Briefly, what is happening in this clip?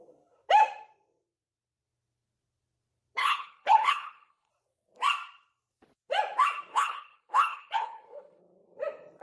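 Small dogs, a Yorkshire Terrier and a Lhasa Apso, barking repeatedly in quick clusters of short, sharp barks.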